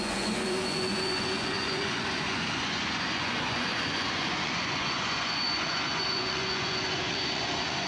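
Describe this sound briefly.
Airbus A321neo's Pratt & Whitney geared turbofan engines running as the airliner comes in low on approach and lands. A loud, steady roar with a low hum, and a higher whine that falls in pitch as the aircraft passes.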